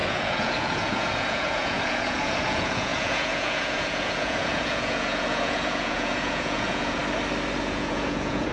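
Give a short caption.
Large farm tractor engine running steadily under load while pulling a field implement.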